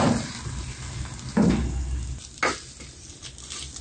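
Hot, thick cocada (coconut cooked in sugar syrup) being tipped and scraped out of an aluminium pot onto a damp stone countertop, with a few knocks of pot and spoon; the loudest knock comes just as it starts.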